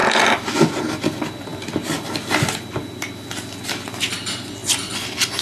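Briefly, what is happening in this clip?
Plastic pieces of a snap-together Transformers Construct-Bots Optimus Prime figure clicking and knocking as they are twisted and handled, mixed with the pages of a paper instruction booklet being turned.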